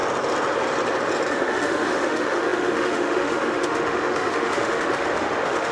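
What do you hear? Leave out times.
O scale model passenger train running past close by, a steady rumble of metal wheels on the rails and the locomotive's motor hum that holds evenly throughout.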